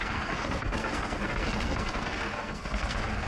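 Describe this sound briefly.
Mountain bike riding down a dusty dirt trail: wind rushing over the camera microphone and tyres rolling on loose dirt, with frequent clicks and rattles from the bike.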